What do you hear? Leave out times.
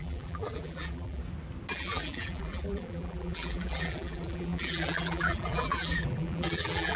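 Curry sizzling in a steel kadai over a wood fire while a metal spatula stirs it, scraping and clicking against the pan.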